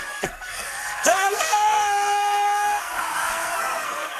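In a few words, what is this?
laughter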